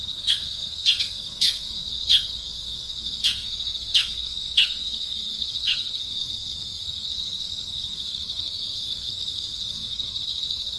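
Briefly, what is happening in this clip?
Steady high-pitched insect drone.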